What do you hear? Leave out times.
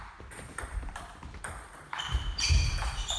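Table tennis ball clicking off the bats and bouncing on the table in quick rallies, many sharp pings in a row.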